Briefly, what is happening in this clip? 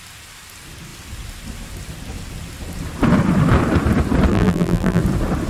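Steady rain during a thunderstorm.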